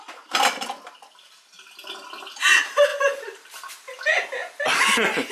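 People laughing and exclaiming in short bursts without clear words, over the sound of running water.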